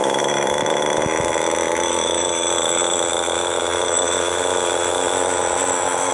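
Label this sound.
RC nitro engine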